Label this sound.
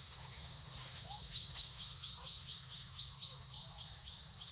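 insects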